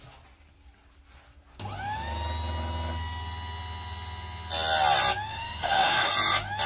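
Einhell electric saw-chain sharpener switched on about one and a half seconds in, its motor spinning up to a steady hum. The grinding wheel is then lowered onto a chainsaw chain tooth: harsh grinding twice, with a third pass starting near the end, the motor note dipping as each cut bites.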